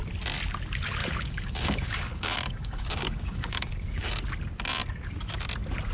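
Water slapping and splashing against the hull of a 2019 Hobie Outback kayak in short bursts, about one every half second to a second, over a steady low wind rumble on the microphone.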